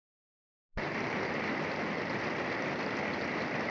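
Steady rain falling on a tiled roof and gutter, starting suddenly about a second in after silence.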